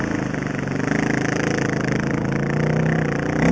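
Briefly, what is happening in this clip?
Honda TRX700XX sport quad's single-cylinder four-stroke engine running on the trail under changing throttle, its pitch rising and falling.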